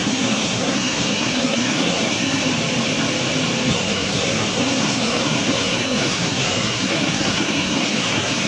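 Double-deck automatic serviette tissue folding machine running at production speed: a steady, even mechanical whir and hiss with a low hum underneath.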